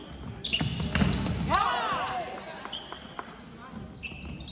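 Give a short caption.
Indoor volleyball play: the ball struck by hands again and again in serves, passes and spikes, with players and onlookers calling out, all echoing in a large gymnasium.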